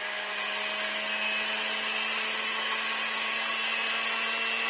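Electric hand mixer running steadily at one speed, its beaters churning a crumbly peanut butter, sugar and egg mixture in a stainless steel bowl.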